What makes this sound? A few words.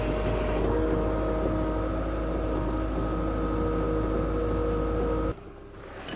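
track loader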